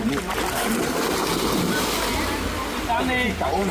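River water splashing as a person wades in and plunges forward to swim: a spell of splashing from about half a second in that eases off after about two seconds.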